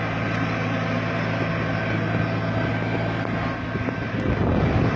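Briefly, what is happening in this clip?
Small tractor engine running steadily as it pulls a two-bottom plough through the soil, a steady low hum.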